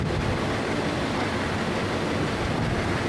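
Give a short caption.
Street noise with traffic.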